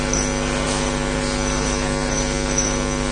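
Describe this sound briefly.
Steady electrical mains hum on the audio line, an unchanging buzz with no speech.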